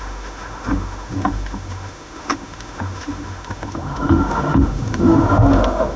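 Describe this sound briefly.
Underwater sound picked up by a camera mounted on a speargun.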